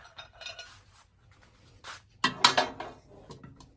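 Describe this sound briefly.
Knocks and clinks of a microwave oven being handled and set up for a test, with items set down inside its cavity on the glass turntable plate. There are several separate knocks.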